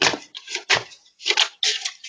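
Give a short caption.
A deck of oracle cards being shuffled in the hands.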